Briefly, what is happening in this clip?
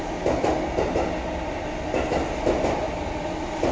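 E233 series electric train passing through a station without stopping, its wheels clattering over rail joints.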